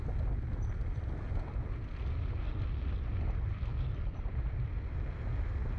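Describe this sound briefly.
Wind buffeting the microphone while moving along a road, a steady loud low rumble with rushing noise over it.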